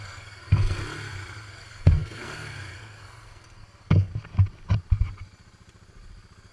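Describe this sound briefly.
ATV engine running in thick mud.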